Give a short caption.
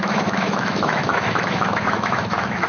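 Crowd applauding.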